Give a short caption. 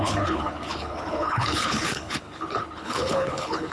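Screwdriver working the terminal screws of miniature circuit breakers in a metal distribution panel: scattered small clicks and scrapes of metal on metal, over a low hum.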